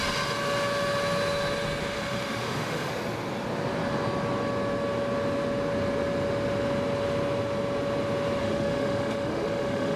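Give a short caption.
Atlas Copco GX11 15 hp rotary screw air compressor running steadily just after start-up and building tank pressure, a steady whine over a constant rush of noise.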